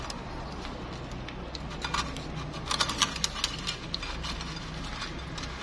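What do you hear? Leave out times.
Chopsticks working through a crispy fried-taro and seafood salad and piling it onto a prawn cracker.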